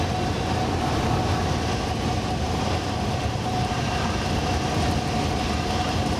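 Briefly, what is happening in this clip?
Steady engine, propeller and airflow noise inside the cabin of a Cessna 172 Skyhawk as it comes in to land.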